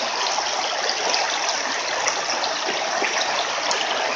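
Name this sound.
stream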